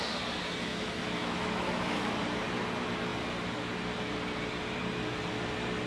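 A steady mechanical hum with a constant low tone over an even background hiss. A higher hiss fades out in the first moment.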